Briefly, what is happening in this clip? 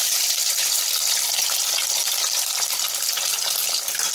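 Eggs dropped into hot oil in a kadai, frying with a continuous crackling sizzle and spatter.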